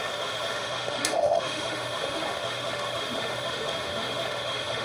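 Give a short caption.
Toy RC excavator's small electric gear motors whirring in several short spells as the boom, arm and bucket move, over a steady electrical hum.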